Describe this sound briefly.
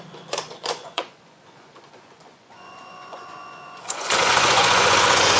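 A few clicks.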